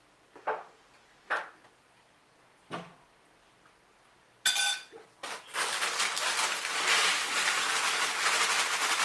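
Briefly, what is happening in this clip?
Scattered clicks of a fork against a plate at a table.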